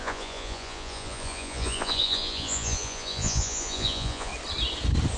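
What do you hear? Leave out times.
Small birds singing.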